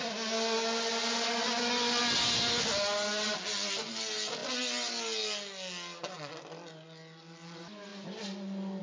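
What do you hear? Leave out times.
A race car's engine revving hard as it climbs a slalom course, its pitch rising and falling over and over as it accelerates and backs off between the cone chicanes.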